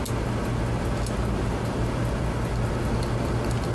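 A few faint, light clicks of tweezers touching the pocket-watch movement as the ratchet wheel is lined up, over a steady low hum.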